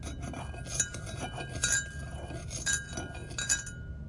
Spoon in mug; close
Metal spoon stirring in an empty mug
metal, mug